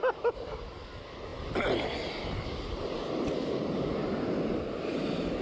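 Steady rushing noise of strong wind on the microphone, with breaking surf beneath it. It swells about one and a half seconds in. Right at the start there is a quick run of short pitched sounds.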